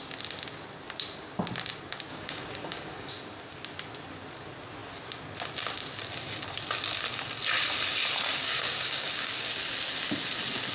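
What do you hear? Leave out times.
Ghee and food-coloured water heating in a pan, with scattered clicks and scrapes from a plastic spatula stirring and scraping flour off a plate into the pan.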